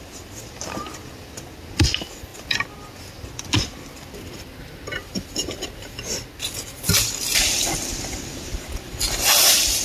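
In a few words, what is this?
knocking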